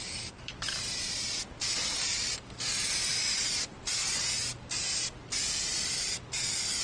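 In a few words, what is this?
spray can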